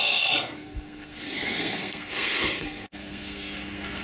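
A man's breathy laugh trailing off in the first half-second, then a couple of soft breathy hisses. After an abrupt cut about three seconds in, a faint steady low hum from the Colchester lathe.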